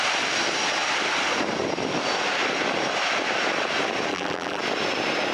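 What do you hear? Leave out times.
Boeing 737-200's Pratt & Whitney JT8D jet engines spooling up.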